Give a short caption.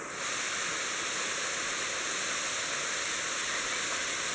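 Small waterfall pouring down a rock face.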